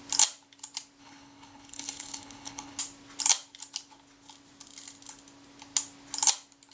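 Small sharp mechanical clicks and snaps of a Kodak Retina IIC camera being cycled by hand, its film advance and shutter release worked in turn. The clicks come singly and in short clusters, densest about two and a half seconds in. The camera is being cycled to test how far the frame counter steps with each advance.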